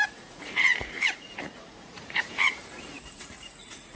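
Koala giving about five short, sharp squawks in quick succession, the first dropping in pitch, then falling quiet.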